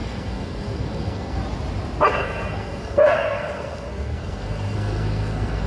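A dog barks twice, about a second apart, the second bark louder, over a low steady rumble.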